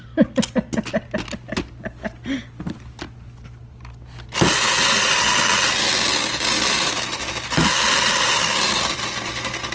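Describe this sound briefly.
Toy miter saw on a children's workbench running with a steady mechanical whir as its handle is held down.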